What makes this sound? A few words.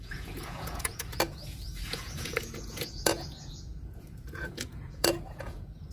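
spoon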